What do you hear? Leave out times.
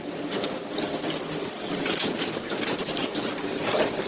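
Water from a garden hose running and splashing onto a scooter and wet concrete, with scattered splashes as a wet rag is rubbed on the rear wheel and wrung out.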